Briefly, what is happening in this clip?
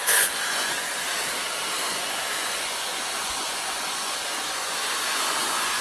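Compact handheld pet dryer blowing a steady hiss of air over a wet Labrador's coat.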